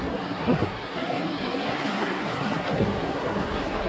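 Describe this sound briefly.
River water rushing through shallow rapids around a kayak, with paddle strokes splashing at irregular intervals. Wind buffets the microphone.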